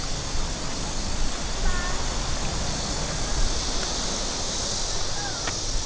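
Outdoor ambience dominated by a steady rumble and hiss, with wind on the microphone, and a few faint short high calls about one and a half seconds in and again near the end.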